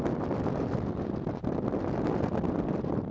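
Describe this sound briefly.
Wind buffeting a camcorder microphone.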